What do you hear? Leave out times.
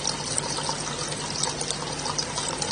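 Water trickling steadily with a fine, crackly patter, over a low steady hum.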